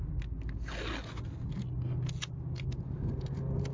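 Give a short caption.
Blue painter's masking tape being pulled from the roll and pressed along the edge of a steel wheel where it meets the tire, with scattered crackles and scrapes over a low steady hum.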